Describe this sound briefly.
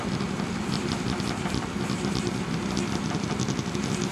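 Heavy equipment's diesel engine running steadily.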